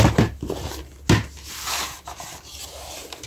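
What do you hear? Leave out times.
A VHS tape and its case being handled.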